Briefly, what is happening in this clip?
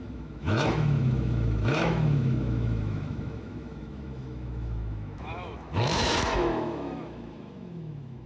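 Supercharged 6.2-litre HEMI V8 of a 2023 Dodge Charger SRT Hellcat Redeye Jailbreak.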